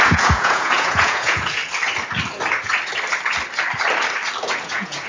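An audience applauding steadily, a dense clatter of many hands clapping that eases off slightly toward the end.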